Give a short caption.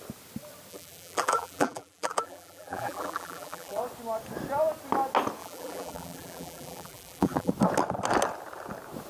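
Paintball markers firing in sharp pops.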